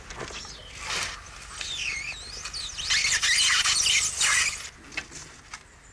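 Squeaking of rope and a giant needle rubbing through sheets of expanded polystyrene as a lock stitch is pulled tight, with a few knocks. The squeaks waver in pitch and are loudest from about three to five seconds in, then die down.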